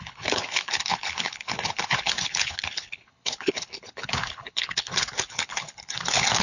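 Crinkling and rustling of plastic snack packaging, many irregular small crackles, as a seasoning packet is opened and emptied into a bag of crushed ramen snack noodles.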